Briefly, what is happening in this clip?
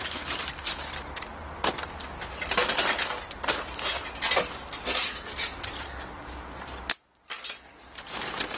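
Dry sticks and twigs rustling in a paper sack and clattering into a metal charcoal chimney starter: continual crackling, snapping and light knocks of wood on thin steel.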